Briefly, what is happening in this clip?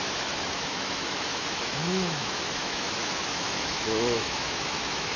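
Steady rain falling, an even dense hiss.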